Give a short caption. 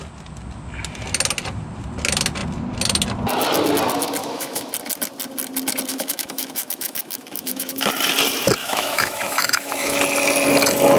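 Engine coolant draining out of an opened radiator drain plug and splashing into a container.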